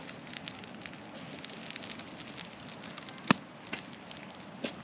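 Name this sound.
campfire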